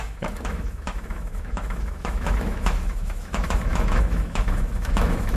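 Chalk writing on a blackboard: a quick, irregular run of sharp taps as the chalk strikes the board, with scratchy scraping between the strokes and a dull knock from the board itself.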